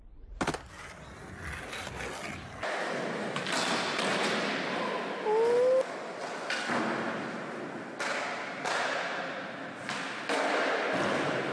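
Skateboard tricks: a loud clack as a kickflip lands on asphalt about half a second in, then skateboard wheels rolling on a smooth concrete floor with repeated clacks of tail pops and landings.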